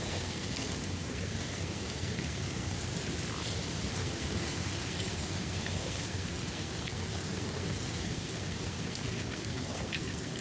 새만금 Saemangeum former tidal reedland
새만금_Saemangeum former tidal reedland...this area is now behind the Saemangeum sea-wall and as such has undergone rapid ecological transformation...adjacent former reedland is now in agricultural use...the whole area is under development and transformation